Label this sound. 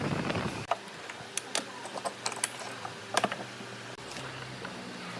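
wood handling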